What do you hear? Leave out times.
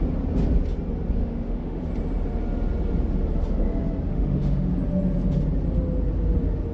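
Cabin sound of a Scania Citywide articulated city bus.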